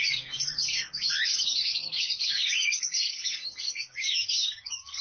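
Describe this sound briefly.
Many aviary parrots chirping and chattering without a break, in busy high-pitched calls with short rising notes and occasional squawks.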